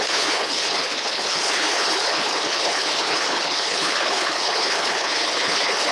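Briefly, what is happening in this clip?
Heavy tropical-storm rain falling on a car's roof and windshield, heard from inside the cabin as a steady hiss.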